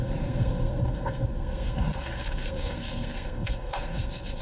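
Steady low road and engine rumble inside a moving car, with two sharp clicks in quick succession about three and a half seconds in.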